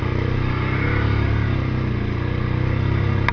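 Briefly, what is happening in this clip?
Can-Am Renegade 800 ATV's V-twin engine running under load as the quad pushes through deep water.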